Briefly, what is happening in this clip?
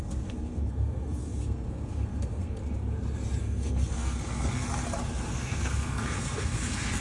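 Lorry's diesel engine running with a steady low drone as the truck drives, heard from inside the cab.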